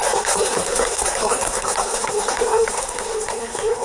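Scattered applause from a crowd: separate hand claps, several a second, over a faint steady tone, thinning out near the end.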